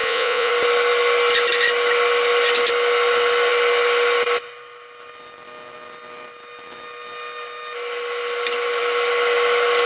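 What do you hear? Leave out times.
AC TIG welding arc on aluminum.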